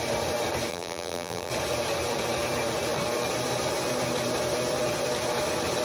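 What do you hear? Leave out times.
Countertop blender running at full speed, blending frozen pineapple chunks, bananas and almond milk into a smoothie.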